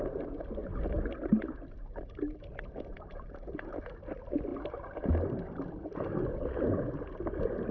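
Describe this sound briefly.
Muffled, gurgling water noise from a camera held underwater while snorkeling, with irregular low bumps and sloshes throughout.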